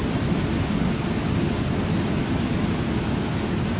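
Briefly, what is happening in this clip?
Steady rush of water from Brooks Falls and the whitewater rapids below it, a deep, even roar that never lets up.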